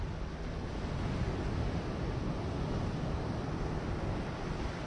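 Small ocean waves breaking and washing up the sand: a steady rush of surf, with wind buffeting the microphone.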